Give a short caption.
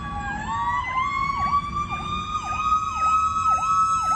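Fire engine sirens approaching and growing louder. One siren wails slowly, falling to a low pitch and climbing back up.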